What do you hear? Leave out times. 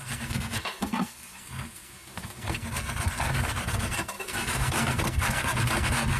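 Hacksaw cutting through an orange plastic (PVC) drain pipe, a rapid back-and-forth rasping of the blade in the cut.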